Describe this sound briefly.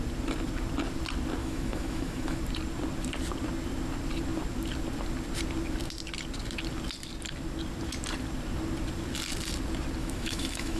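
Irregular sharp clicks and snaps of a knife cutting and peeling a crisp plant food by hand, over a steady low hum.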